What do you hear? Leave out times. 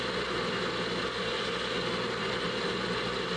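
Small metal lathe running steadily while a drill bit is fed into the spinning workpiece by the carriage handwheel, the drill chuck held in a Morse taper 2 holder on the quick-change tool post.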